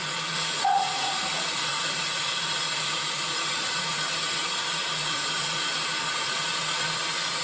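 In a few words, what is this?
steam locomotive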